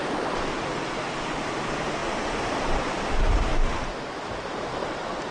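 Fast-flowing river water rushing steadily, with a brief low rumble about two and a half to three and a half seconds in.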